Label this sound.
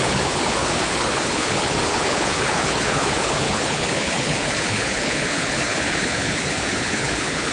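waterfall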